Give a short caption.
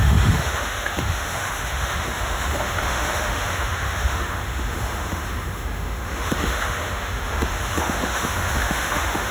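Small waves lapping and washing onto a shallow sandy shore, a steady wash of water that swells a couple of times.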